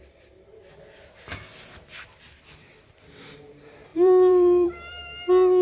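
A cat meows twice in the second half: two long, loud, even-pitched meows less than a second apart, the second dropping in pitch at its end.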